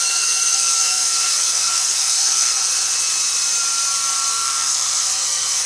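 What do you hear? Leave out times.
KitchenAid stand mixer motor running steadily at speed 2, driving the stainless steel pasta roller attachment as a sheet of dough is fed through on the thickest setting. A steady whine over a hiss, wavering slightly in pitch.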